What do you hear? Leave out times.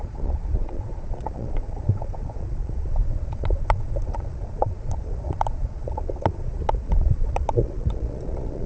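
Muffled underwater sound through a GoPro's waterproof housing: a low rumbling wash of moving water that swells and fades, with scattered small clicks and crackles.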